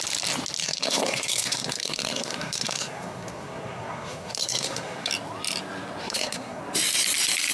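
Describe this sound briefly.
Small bench belt grinder running with a steel axe head ground against the belt.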